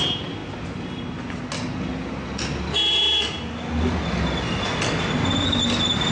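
Street traffic: a vehicle horn beeps once, briefly, about three seconds in, the loudest sound. A motorcycle engine then grows louder as it passes close near the end.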